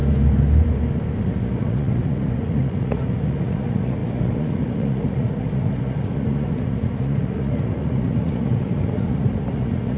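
Cabin noise inside an Airbus A380 in its climb after takeoff: the steady low rumble of its Rolls-Royce Trent 900 engines and rushing air, with a faint steady hum. A deeper rumble eases about a second in.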